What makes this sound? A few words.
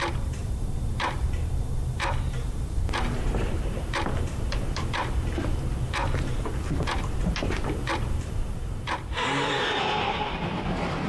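clock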